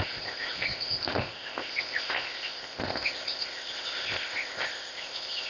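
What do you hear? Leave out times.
Insects chirping steadily in short repeated pulse trains.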